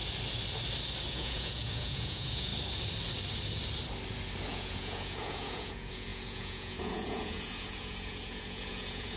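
Compressed-air gravity-feed spray gun hissing steadily as it sprays paint onto a sheet-metal panel, cutting off abruptly about three and a half seconds in. A quieter steady low hum is left behind.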